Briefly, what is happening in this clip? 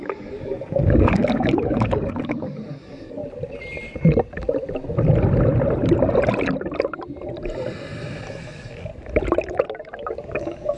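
Scuba diver breathing through a regulator underwater.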